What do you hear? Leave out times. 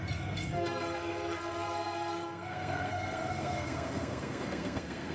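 Level-crossing warning bells ringing rapidly while a freight train approaches. Its horn sounds in several blasts that grow louder.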